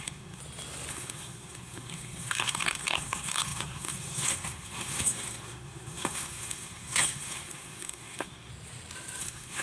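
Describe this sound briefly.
Digging bamboo shoots among dry bamboo litter: sharp knocks.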